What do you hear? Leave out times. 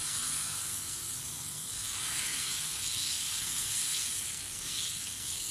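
Dosa batter sizzling on a hot pan as it is poured and spread out with a ladle.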